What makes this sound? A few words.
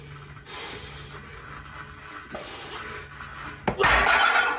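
breathing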